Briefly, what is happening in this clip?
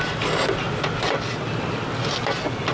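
Chef's knife slicing an onion.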